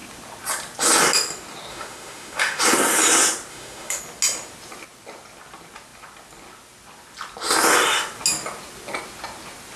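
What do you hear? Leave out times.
Close-up eating sounds.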